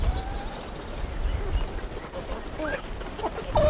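Chickens and a young turkey feeding in a pen, making scattered soft peeps and chirps over a low rumble of wind on the microphone.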